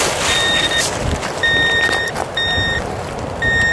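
Handheld metal-detecting pinpointer beeping in a steady high tone, four uneven beeps of about half a second each, as it is worked through loose soil over a metal target. Soft scraping of dirt runs underneath, with one sharp click about two seconds in.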